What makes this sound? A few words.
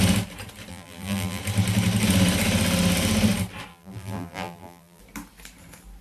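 sewing machine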